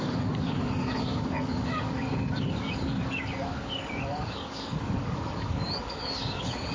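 Birds singing, many short chirps and warbling calls, over the low steady rumble of approaching freight diesel locomotives.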